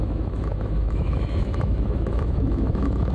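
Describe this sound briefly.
Nissan Skyline DR30 RS Turbo's FJ20ET turbocharged inline-four running under way, a steady drone whose pitch shifts up and down several times with the throttle and gear changes, over road noise.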